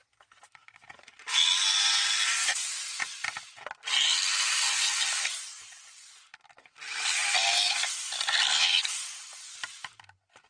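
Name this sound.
power tool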